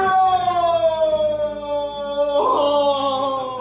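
A man's long drawn-out wail in two held cries, each sliding slowly down in pitch; the second starts a little before three seconds in.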